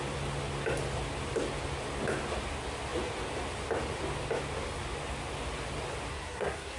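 A hand screwdriver turning a screw into the plastic back of a TV, with about seven sharp, irregular clicks; the loudest comes near the end.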